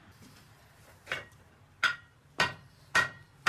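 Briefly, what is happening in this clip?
Hand hammer blows on red-hot bar stock over a steel anvil, each strike ringing briefly.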